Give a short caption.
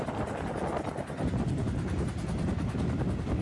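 Steam-hauled train running, heard from an open carriage window: a loud, steady rumble of the coaches on the track with wind buffeting the microphone.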